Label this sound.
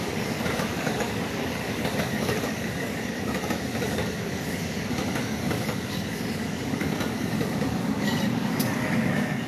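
train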